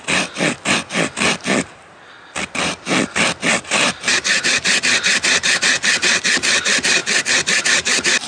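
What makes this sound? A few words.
hand saw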